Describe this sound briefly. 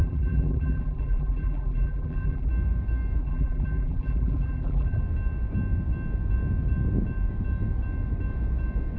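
Freight train of loaded covered hoppers and tank cars rolling past at a grade crossing: a steady, loud rumble of steel wheels on rail with an occasional knock, and a steady high-pitched ringing over it.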